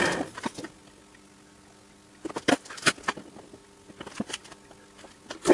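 Metal lathe running, then going quiet; light clicks and knocks as a metal shaft (the bearing journal) is slid into the freshly turned bore of the clamping ring held in the four-jaw chuck. The lathe starts up again suddenly near the end.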